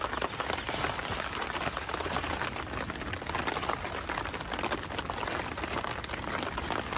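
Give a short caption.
Steady rain pattering on a tent and its tarp.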